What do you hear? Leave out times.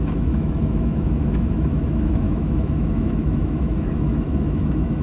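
Boeing 737-800's CFM56-7B jet engines at taxi idle heard from inside the cabin, a steady drone with a low hum, as the airliner taxis after landing.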